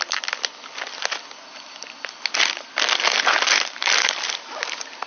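Crinkly plastic snack bag being handled and turned over in the hand: scattered crackles at first, then a dense run of crinkling through the middle lasting about a second and a half.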